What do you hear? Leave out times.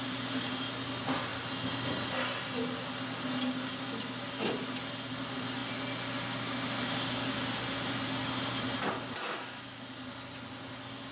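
Scattered metal knocks and clinks of a mallet and wrench on a circular saw's arbor and blade during a blade change, over a steady machinery hum.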